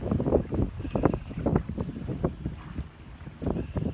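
Wind buffeting the microphone in uneven gusts over the wash of sea surf against the rocks.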